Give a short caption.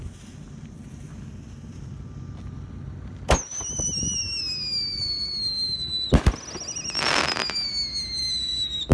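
Patriotic Dominance 10-shot 500g firework cake firing.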